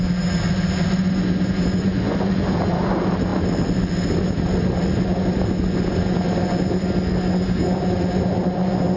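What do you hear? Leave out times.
FPV drone's electric motors and propellers buzzing steadily in flight, heard from the onboard camera.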